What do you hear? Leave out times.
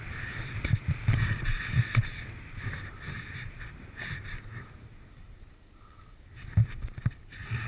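Deep powder snow swishing under a rider going downhill, with wind noise on the microphone and a few sharp thumps from the camera being jolted.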